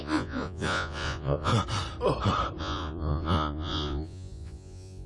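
People gasping and panting hard for breath, about three quick voiced breaths a second, winded from running; the panting stops about three and a half seconds in.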